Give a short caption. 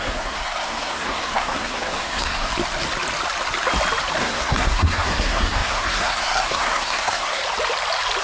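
Shallow jungle stream running over rocks and stepping stones: a steady babbling rush of water. A few dull thumps come through as well.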